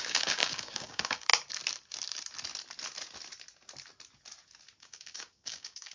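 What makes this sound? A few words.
plastic bag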